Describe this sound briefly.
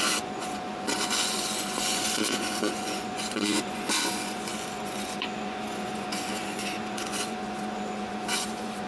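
Microwave oven running with a steady hum while the microwaved light bulb's remains spark and burn inside, crackling and popping irregularly.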